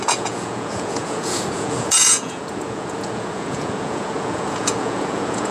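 Tableware and objects being handled at a meal table. Two light clicks come at the start, a louder clattering clink about two seconds in, and one small click near the end, over a steady background hiss.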